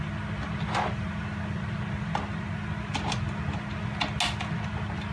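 Clear plastic food dehydrator trays being stacked and seated onto the base: a few light plastic clicks and knocks, the sharpest about four seconds in, over a steady low hum.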